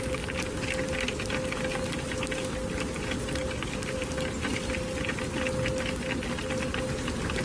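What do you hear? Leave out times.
A flock of Eurasian tree sparrows pecking seed off a plastic feeding tray: a rapid, irregular patter of small beak taps and clicks, with a faint steady hum underneath.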